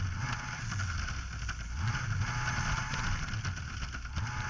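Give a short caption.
Small engine of a radio-controlled model car, running continuously and revving up and down as it drives over grass.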